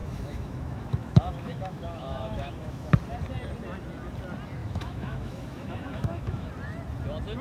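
Outdoor soccer game sound: distant shouts and voices from players and spectators across the field, with two sharp thuds, about one and a half and a little over two and a half seconds in, that fit a soccer ball being kicked.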